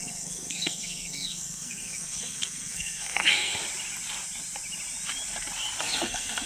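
Scattered bird calls, short falling chirps, over a steady high-pitched hiss of outdoor background, with a few faint clicks from hands working on the motorcycle.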